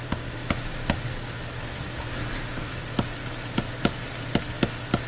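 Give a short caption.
Stylus nib tapping and stroking on a graphics tablet while painting.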